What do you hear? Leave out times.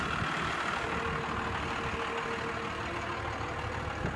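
5.9-litre Cummins 12-valve inline-six turbo diesel idling steadily, heard close with the hood open.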